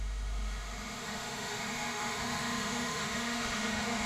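Fixed-wing surveillance drone flying overhead, its propeller motor giving a steady hum with many even overtones, growing a little louder about a second in.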